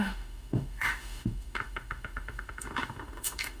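Small hard plastic makeup containers being handled and rummaged through: a few sharp clicks and knocks in the first second and a half, then a run of faint rapid ticks and one more click near the end. A word trails off at the start.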